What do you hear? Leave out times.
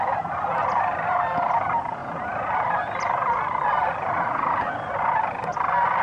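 A large flock of sandhill cranes calling in flight, many overlapping rolling calls at once.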